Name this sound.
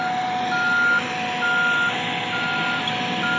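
reversing alarm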